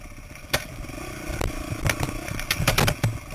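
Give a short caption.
Dirt bike engine running on a rough trail, with many sharp knocks and rattles as the bike jolts over rocks.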